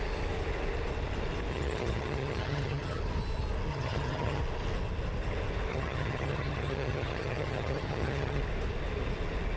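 Wind rushing over the camera microphone and a mountain bike rattling over a rough dirt trail on a fast downhill, a loud, steady, unbroken din.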